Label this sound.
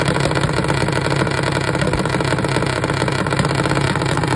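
dragster engine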